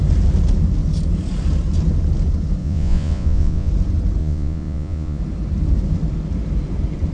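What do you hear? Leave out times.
Steady low road and engine rumble heard from inside a moving car.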